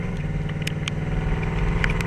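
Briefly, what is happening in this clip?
2006 Yamaha Royal Star's V4 engine pulling through the gears.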